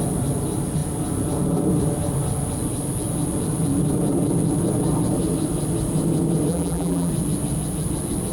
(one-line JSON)
{"title": "羅浮壽山宮, Fuxing Dist., Taoyuan City - Small temple", "date": "2017-08-10 15:48:00", "description": "Small temple, Bird call, Cicada sound, The plane flew through\nZoom H2n MS+XY", "latitude": "24.80", "longitude": "121.37", "altitude": "311", "timezone": "Asia/Taipei"}